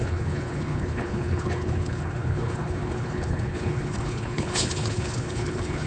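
A metal spoon stirring melted butter into cake mix in a slow cooker's crock, with a few faint clicks of the spoon against the crock, over a steady low hum.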